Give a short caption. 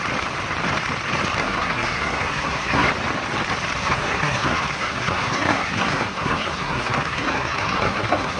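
Passenger train running at speed, heard at an open coach window: a steady rush of wind and rumble of the wheels on the rails, with an occasional sharp clack.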